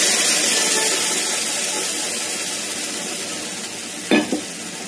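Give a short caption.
Ground onion-tomato paste sizzling as it hits a hot kadhai, the sizzle fading steadily as the paste settles.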